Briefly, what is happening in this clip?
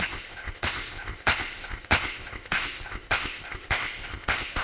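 A John Deere Type E 3 hp single-cylinder hit-and-miss engine starting.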